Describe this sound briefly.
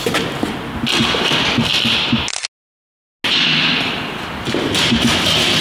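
Footsteps scuffing and tapping on a dirty concrete floor, with scattered sharp knocks.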